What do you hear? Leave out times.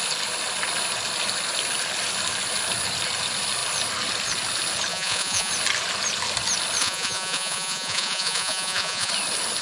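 Steady outdoor ambience.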